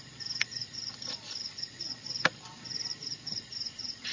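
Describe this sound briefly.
Kitchen knife slicing chili peppers on a plastic cutting board.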